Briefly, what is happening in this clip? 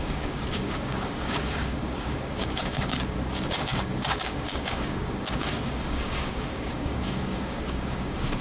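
Felting needle stabbing repeatedly into wool roving, attaching a needle-felted cat ear.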